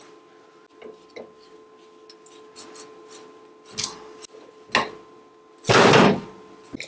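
Metal clicks and knocks as an electric motor is levered with a steel bar along its slotted steel-angle mount, shifting it back one notch. One loud clunk about six seconds in, followed by a few lighter knocks.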